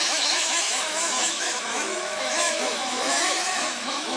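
Several 1/8-scale nitro RC truggies' small glow engines whining as they rev up and ease off, many overlapping pitches rising and falling.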